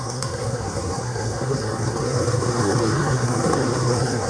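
Gas stove burner burning with a steady low rumble just after being lit, with two light clicks near the start.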